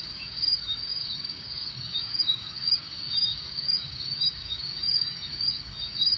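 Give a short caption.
Night crickets chirping in a rapid, even, continuous rhythm.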